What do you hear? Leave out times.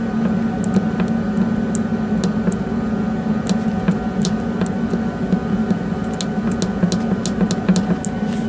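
Control-panel buttons on a Martin MX10 scanner clicking irregularly as they are pressed, in clusters, over a steady low hum from the running fixture.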